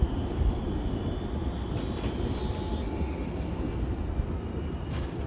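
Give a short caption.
RET Alstom Citadis low-floor tram running past on grass-covered track and pulling away.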